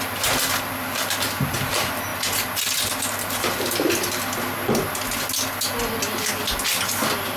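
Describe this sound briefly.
Cream sauce with onion and bacon simmering in a frying pan, its bubbles popping in irregular clicks and pops over a steady low hum.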